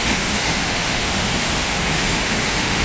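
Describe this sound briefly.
Steady rain falling on a wet street, with cars and motorbikes driving past, their tyres hissing through the water and engines rumbling.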